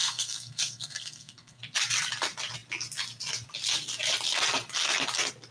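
Hockey card foil pack wrappers crinkling and cards rustling as they are handled, in several irregular bursts; the loudest comes about four seconds in.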